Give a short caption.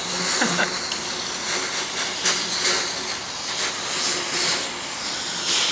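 Steam hissing from a red-hot metal pipe as water on and in it boils off.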